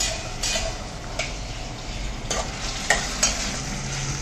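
Chopped tomatoes sizzling as they sauté in oil in a metal kadhai, stirred with a spoon that scrapes and taps against the pan about once a second.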